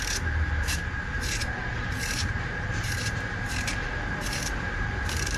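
A raw potato being peeled by scraping it with a small knife: short scraping strokes repeat about one and a half times a second.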